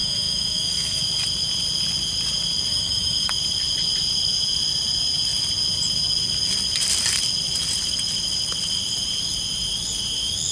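Insects chirring in a steady outdoor chorus, holding several high pitches without a break, over a low background hum. A couple of faint clicks from handling the fishing rod and line come about three and a half and six and a half seconds in.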